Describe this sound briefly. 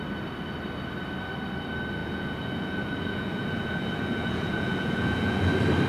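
Southeastern Class 395 electric multiple unit pulling away and picking up speed past the platform.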